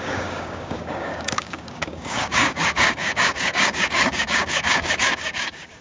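A hand saw cutting through a dry dead branch for firewood: after some handling, quick even saw strokes, about six a second, for a few seconds, then stopping near the end.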